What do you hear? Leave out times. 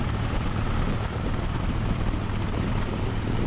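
Harley-Davidson Breakout's V-twin engine running at a steady cruising speed on the move, under a constant rush of wind and road noise.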